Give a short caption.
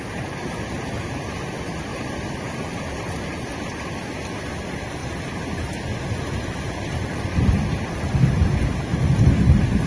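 Heavy rain pouring steadily onto the roof.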